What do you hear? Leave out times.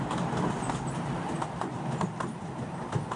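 7¼-inch gauge miniature steam train running, heard from an open passenger car: a steady rumble of wheels on track with frequent clicks as they pass over rail joints.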